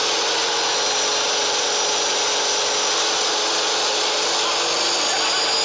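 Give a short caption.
Triple-turbocharged diesel engine of a Ford Mustang drag car revving hard, loud and steady, with a high turbo whistle.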